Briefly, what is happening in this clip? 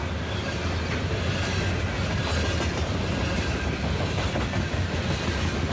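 Steel-wheeled coal hopper cars of a freight train rolling past close by: a steady, loud rumble with rapid clicking as the wheels cross rail joints.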